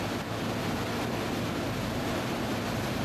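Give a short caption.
Wind buffeting the microphone over a steady rush of water and a low engine hum, heard from aboard a moving harbour tour boat.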